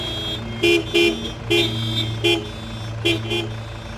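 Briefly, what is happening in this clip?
Car horns honking in short repeated blasts, some in quick pairs, from a queue of stopped cars, over the low steady hum of idling engines.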